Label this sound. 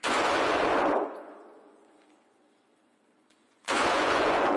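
handgun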